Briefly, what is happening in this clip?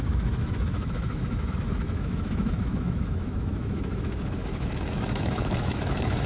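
Automatic car wash running over a car, heard from inside the cabin: a steady rumble of machinery and water spraying and sheeting over the glass.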